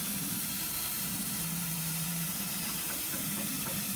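2200 W fiber laser cutting machine cutting steel plate: a steady hiss of gas jetting from the cutting nozzle, over a low hum that keeps switching between two pitches as the cutting head moves. A few faint ticks about three seconds in.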